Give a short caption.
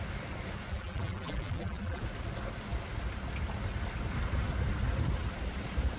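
Heavy downpour: a steady hiss of rain falling on roofs and streets.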